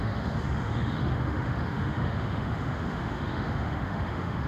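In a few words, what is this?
outdoor ambience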